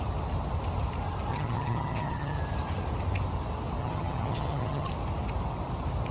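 Eastern chipmunk husking and chewing sunflower seeds close to the microphone: faint scattered clicks and crackles over a steady low outdoor rumble.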